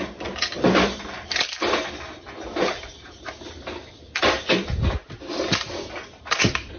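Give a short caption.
Irregular metallic clicks and clacks of a Lebel Mle 1886 M93 rifle's bolt action being handled and worked by hand, with short gaps between the louder clacks.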